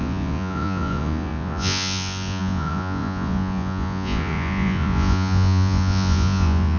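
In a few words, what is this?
backup alarm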